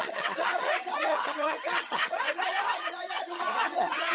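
Several people's voices chattering over one another, with laughter.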